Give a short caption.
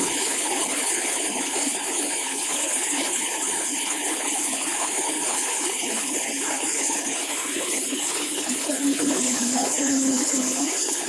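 Shallow stream running steadily over rocks, a constant rushing of water.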